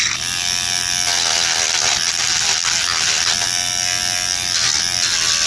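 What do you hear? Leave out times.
Electric nail drill running continuously, its small motor buzzing as the bit grinds the sharp corners off cured UV-resin earrings.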